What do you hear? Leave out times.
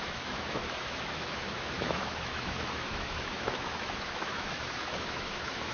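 Steady rush of distant running water, a stream or falls heard across the slope.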